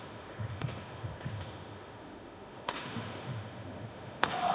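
Badminton rally: sharp racket strikes on the shuttlecock, the loudest two about three and four and a half seconds in, with players' shoes thudding on the court between shots. Crowd noise swells near the end.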